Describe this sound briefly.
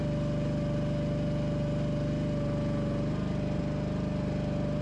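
Small engine of a mini excavator running steadily.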